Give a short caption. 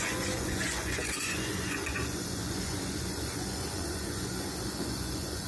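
Steel spoon stirring thick batter in a stainless-steel bowl.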